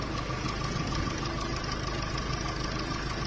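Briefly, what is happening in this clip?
An engine idling steadily, with a constant low rumble and a thin steady tone above it.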